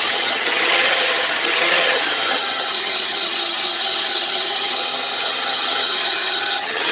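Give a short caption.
Electric angle grinder with a flap disc grinding a steel knife blade. It gives a steady high whine that wavers in pitch a few times, with stretches of harsher grinding noise.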